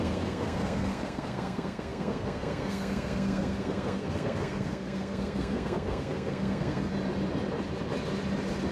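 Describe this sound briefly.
Cars of a mixed freight train rolling past at a grade crossing, steel wheels clattering steadily over the rails.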